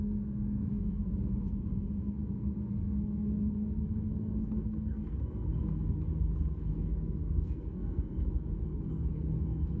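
Cabin noise inside a Boeing 737-800 rolling out on the runway after landing: a steady low rumble from the engines and the wheels, with a droning tone that steps down to a lower pitch about halfway through as the aircraft slows.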